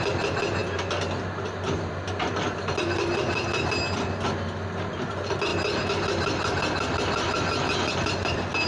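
SSI SB81 hydraulic rock breaker hammering rock with rapid, evenly spaced blows. The blows come in runs of a few seconds broken by short pauses, over a steady low drone.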